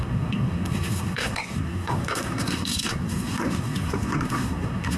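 Light metallic clinks and taps of a spin-on oil filter and tools being handled, with a few sharper clicks between about one and three seconds in.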